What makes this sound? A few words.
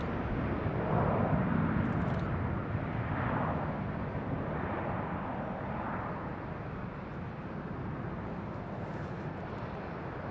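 jet airliner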